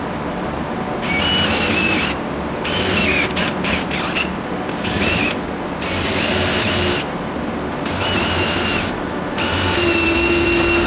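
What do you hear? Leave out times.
DeWalt cordless drill with a brad-point bit boring holes in pine boards.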